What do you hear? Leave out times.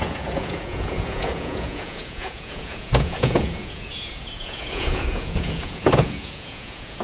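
Wooden boat cradle on small casters rolling up a ramp onto a wooden trailer deck, with rumbling and scraping and several sharp knocks.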